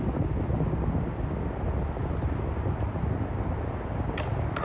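Skateboard wheels rolling on rough concrete, a steady low rumble. A sharp clack right at the start, and two or three more near the end as the board's tail snaps down for a trick.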